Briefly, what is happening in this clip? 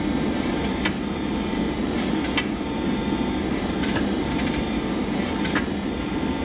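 Steady mechanical drone of a forging press and forge.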